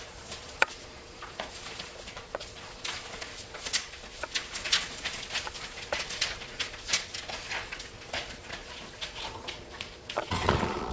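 Five-week-old Pointer puppies at play: irregular small clicks and scrabbles of claws and paws on a paper-covered floor, with paper crinkling as they tug at a plush toy. Near the end comes a louder scuffle with a short puppy vocal sound.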